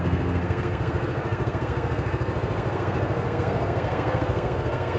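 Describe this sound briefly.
New Holland 8080 combine harvester's engine running steadily at a constant speed.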